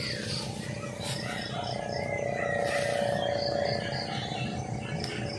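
Insects chirping in a grassy field, short high chirps repeating in little groups, over a low steady outdoor background; a steady, louder lower-pitched call or hum swells in about one and a half seconds in and fades out a couple of seconds later.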